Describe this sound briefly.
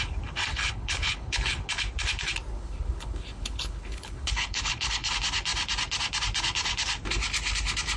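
Folded-paper origami button toys being pressed over and over, giving rapid soft clicking and rustling of paper.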